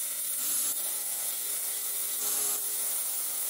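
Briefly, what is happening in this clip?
Belt grinder running with a steel hatchet head pressed against its abrasive belt: a steady grinding hiss over the machine's steady hum.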